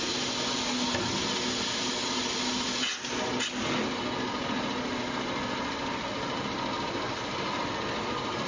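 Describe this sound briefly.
Roll-In TF1420 pneumatic-feed vertical bandsaw running.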